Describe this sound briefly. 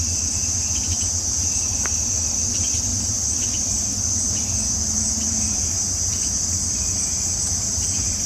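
Steady, unbroken high-pitched chorus of insects singing in the trees, over a faint low steady rumble.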